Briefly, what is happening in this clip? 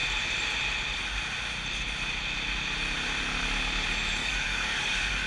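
Enduro motorcycle engine running at a steady pace under way, heard from the rider's helmet camera.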